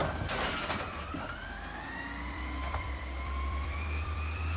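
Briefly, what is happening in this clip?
Automated side-loader garbage truck with a natural-gas engine at work: the engine rumbles under a hydraulic whine that rises and falls in pitch.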